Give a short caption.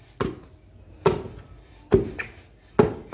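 Wooden pestle pounding boiled yam in a wooden mortar.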